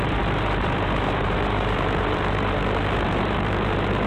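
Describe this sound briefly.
Syma X8C quadcopter's upgraded X8HC motors and propellers droning steadily in flight, a dense noise with a few steady low tones.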